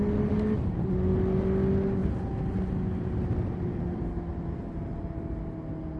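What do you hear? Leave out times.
Sport motorcycle engine accelerating hard.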